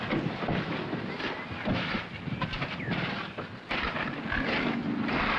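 A car door being opened and shut as someone gets out of a parked car: a few short knocks and clicks over quiet outdoor background noise.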